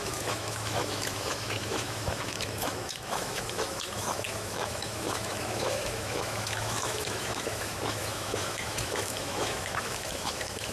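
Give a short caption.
Close-miked mouth sounds of eating rice and curry by hand: chewing and wet lip smacks, with many sharp little clicks.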